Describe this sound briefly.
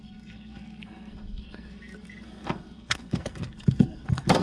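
A low steady hum.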